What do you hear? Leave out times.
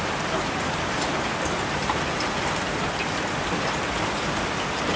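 Steady rain falling and splashing on a wet surface: an even hiss with single drop splats standing out here and there.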